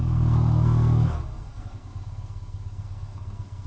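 BMW Airhead air-cooled flat-twin motorcycle engine running at steady revs under throttle, then dropping off about one and a half seconds in as the throttle closes, leaving a quieter low engine note.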